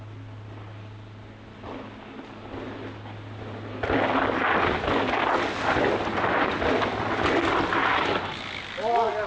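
Several mountain bikes riding fast down a dirt trail and passing close by, their tyres skidding and rolling over loose dirt in loud, rough surges from about three and a half seconds in for four or five seconds. A low steady hum comes before them, and a short shout is heard near the end.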